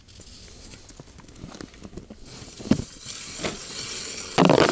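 Hands handling a clear plastic tub of groundbait with a plastic feeder in it: scattered light knocks and rustles, then near the end a short loud plastic clatter and one sharp snap.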